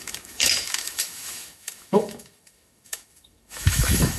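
A single sharp click or knock about half a second in, and a brief low rumble near the end. The object dropped into the drain makes no audible landing sound.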